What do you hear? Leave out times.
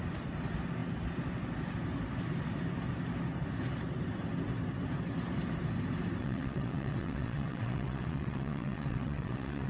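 Container ship's engines running as it passes close by, a steady low drone with a hum, growing slightly louder.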